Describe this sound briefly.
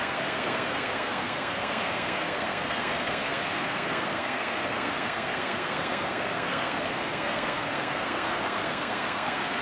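Mountain river in full flood, its silt-laden torrent rushing and breaking around a bridge pier: a steady, unbroken rush of water noise.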